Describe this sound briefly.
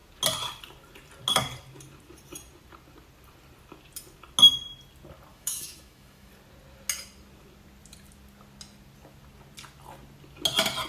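Metal fork and spoon clinking and scraping against a ceramic plate as noodles are scooped up, in scattered clusters of sharp clinks with quiet gaps between.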